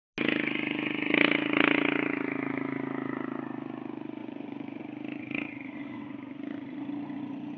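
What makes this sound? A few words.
engine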